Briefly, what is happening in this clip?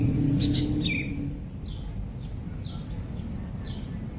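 Birds chirping in short repeated calls over a steady high hiss.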